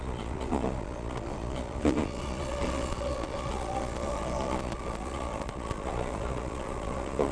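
Odakyu electric train running at speed, heard from inside the front cab: a steady rumble of wheels on rail, with a clack over a rail joint about a second in, a louder one around two seconds and another near the end.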